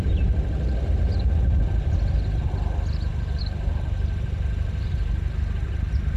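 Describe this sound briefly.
SEAT Ateca 1.5 TSI turbocharged four-cylinder petrol engine idling steadily, heard from behind at the exhaust.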